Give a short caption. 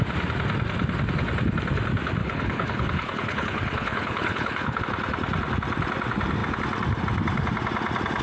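Two-wheel hand tractor's single-cylinder diesel engine running steadily under load as it ploughs a flooded rice paddy.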